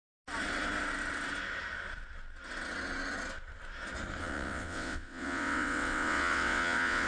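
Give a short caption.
Yamaha YZ125 two-stroke motocross bike ridden hard, its engine revving up in rising sweeps again and again as it accelerates through the gears. Heavy wind buffeting on the helmet-mounted microphone.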